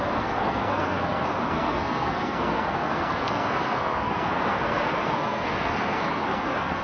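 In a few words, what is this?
traffic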